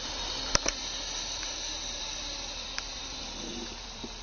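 A steady high hiss, with a sharp click a little under a second in and a fainter click near three seconds.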